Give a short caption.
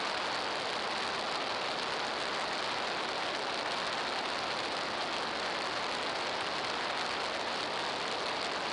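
Steady, loud rushing noise of airflow and engine picked up by a camera mounted on an aircraft's wing in flight, unchanging throughout.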